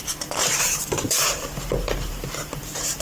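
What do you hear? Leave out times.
Pages of a colouring book being turned by hand: a few soft paper rustles and flicks.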